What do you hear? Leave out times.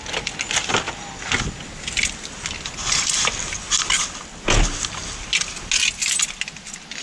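Small fishing tackle clattering and rattling in a box as the soft-plastic lure is changed.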